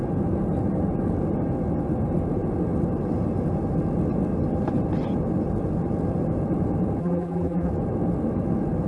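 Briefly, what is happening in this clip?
Steady cabin noise of an Airbus A321 in flight: engine and airflow drone, constant and low, with a few faint steady tones in it.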